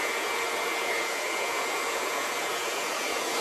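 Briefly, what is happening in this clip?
Hair dryer blowing steadily across wet poured acrylic paint on a vinyl record, pushing the paint around and bringing up cells.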